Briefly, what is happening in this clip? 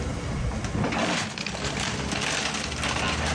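Hyundai excavator's diesel engine running steadily as its bucket breaks down a house's timber roof and tiles. The wood cracks and the debris clatters throughout.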